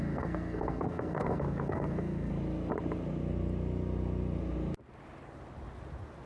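A steady low motor hum with close knocks and rustles from the camera being handled. It cuts off abruptly about four and a half seconds in, leaving fainter outdoor noise with a few clicks.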